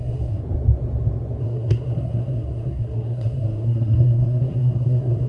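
A low, steady rumble with a sharp click about two seconds in and a couple of fainter clicks later.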